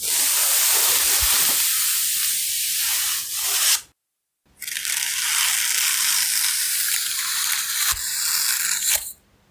Sound effects > Other
Feather - Rustle
Feather stroked on a soft textile surface * No background noise. * No reverb nor echo. * Clean sound, close range. Recorded with Iphone or Thomann micro t.bone SC 420.
tear, feather, bird, rip, scratch, soft, cloth, rustle, plume, tearing, textile, clothes, clothing, touch, feathers, moving, movement, stroke, ripping, shirt, paper, birds, caress, fabric, rustling